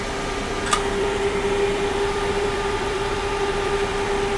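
Steady background hum with one constant mid-pitched tone over a soft hiss, and a single faint click about a second in.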